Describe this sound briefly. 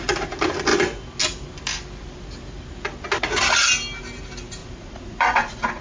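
Screwdriver and small screws clicking and clinking against a sheet-aluminium cover and a countertop while the cover is unscrewed and taken off.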